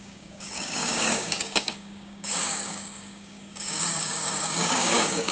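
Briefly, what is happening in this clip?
Homemade quadcopter's motors and propellers spinning up in about six short bursts of throttle while the drone stays on the ground, with a steady low hum between bursts and a few sharp clicks. The drone is failing to lift off in stable flight.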